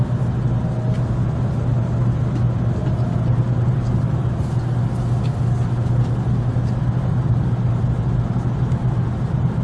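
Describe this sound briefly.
Cabin noise of a Tokaido Shinkansen train pulling out of the station and gathering speed: a steady low rumble.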